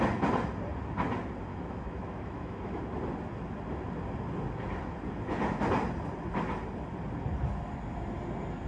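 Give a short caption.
Passenger train running at speed, heard from inside the carriage: a steady rumble of wheels on rail, with sharp clacks as the wheels cross rail joints several times, mostly in pairs.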